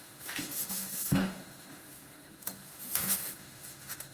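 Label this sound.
book pages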